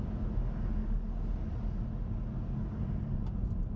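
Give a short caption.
Steady engine and tyre noise of a car being driven in town traffic, heard from inside the car.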